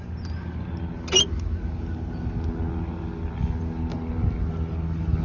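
Steady low hum of an idling vehicle engine. A sharp click comes about a second in and another near the end, as the van's fuel filler door is opened and the CNG filler cap is handled.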